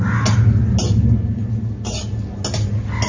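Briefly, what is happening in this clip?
Metal spatula scraping and clinking against a metal kadai.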